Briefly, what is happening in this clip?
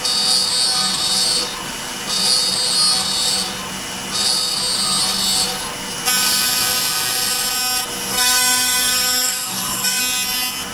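Compact router on a LongMill Mk2 CNC cutting wood in repeated passes.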